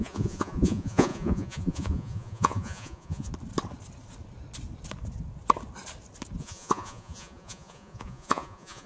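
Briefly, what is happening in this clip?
Tennis rally on a hard court.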